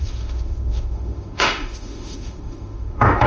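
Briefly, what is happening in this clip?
Light rustling of raw eggplant slices being handled in a metal bowl.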